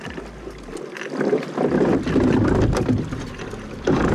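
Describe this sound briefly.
Water sloshing and splashing around a small boat as it is paddled and pushed through shallow, rocky water, with a few knocks.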